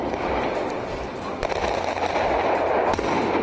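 Firecrackers going off in a rapid string of sharp bangs from about one and a half seconds in, over a steady din of crowd noise.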